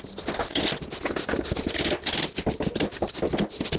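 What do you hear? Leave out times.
DeWalt cordless drill/driver driving construction screws into a wooden frame.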